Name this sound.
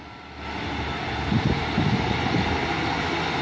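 diesel train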